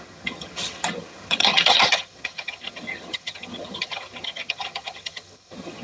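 Typing on a computer keyboard: a quick run of key clicks about two seconds in, then a few scattered lighter clicks.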